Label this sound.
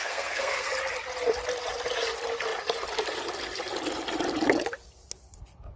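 pouring water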